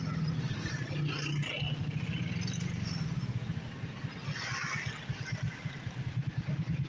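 Street traffic, with motorcycle engines running steadily and a fluttering low engine sound.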